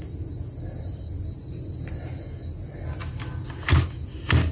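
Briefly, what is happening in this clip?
A quiet background with a steady high-pitched chirr.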